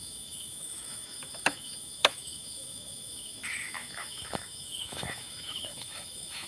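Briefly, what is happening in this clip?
Night crickets and other insects chirring steadily in several high, pulsing pitches.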